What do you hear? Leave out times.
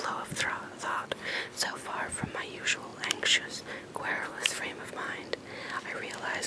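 A person whispering, reading a book passage aloud in a steady, breathy voice with sharp hissing 's' sounds.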